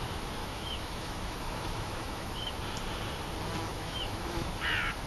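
A crow gives one harsh caw near the end, the loudest sound here. Before it, a small bird makes a short chirp every second or two over faint, steady outdoor background noise.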